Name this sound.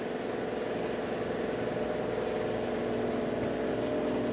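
machine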